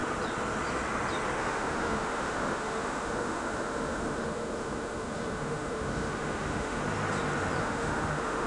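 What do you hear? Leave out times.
Steady, loud buzzing hum of outdoor street ambience.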